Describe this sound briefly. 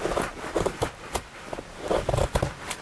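Knife carving a feather stick.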